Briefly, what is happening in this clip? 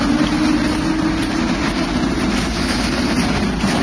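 Metro escalator machinery running: a steady, continuous low mechanical rumble.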